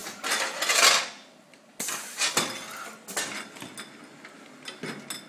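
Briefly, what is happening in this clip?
Pneumatic tray-loading machine running with glass pharmaceutical bottles: bottles clinking and clattering against each other and the metal guides, amid sharp mechanical knocks.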